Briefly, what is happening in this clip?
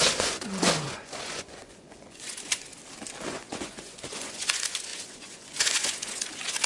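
Footsteps crunching irregularly on a frozen snow crust.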